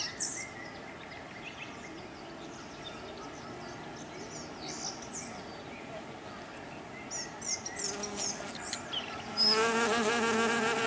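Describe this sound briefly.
Small birds chirping in short scattered calls over a quiet background.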